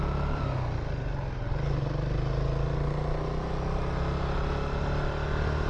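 Motorcycle engine running while riding at road speed, its pitch rising gently through the middle as the bike picks up speed.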